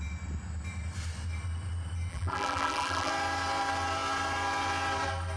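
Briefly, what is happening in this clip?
Diesel freight locomotive approaching a grade crossing, its engine rumbling steadily.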